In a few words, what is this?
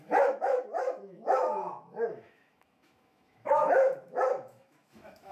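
dog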